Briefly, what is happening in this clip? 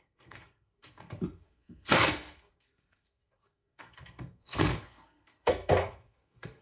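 A cabinet door being handled on its concealed hinges: a run of knocks, bumps and short bangs.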